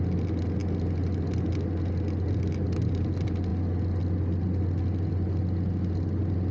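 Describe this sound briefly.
Steady in-cabin noise of a car cruising at highway speed: tyre, road and engine noise with a constant low hum.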